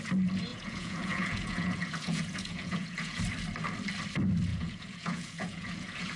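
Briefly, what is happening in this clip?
Outrigger canoe crew paddling hard: paddle blades splashing into the water and water rushing along the hull.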